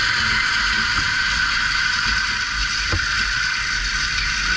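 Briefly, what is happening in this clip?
CAT 299D3 compact track loader's diesel engine running steadily while the machine works.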